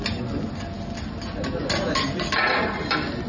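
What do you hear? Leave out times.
Clatter of metal spatulas on a steel teppanyaki griddle.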